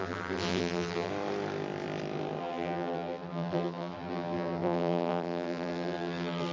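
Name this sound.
motorcycle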